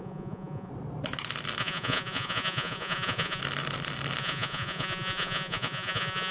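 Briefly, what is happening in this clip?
Arc welding on a trailer hitch.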